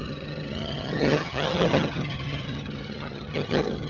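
Traxxas X-Maxx electric RC monster truck driving on dirt: its brushless motor whines, rising and falling with the throttle over the noise of tyres on loose dirt, loudest about two seconds in.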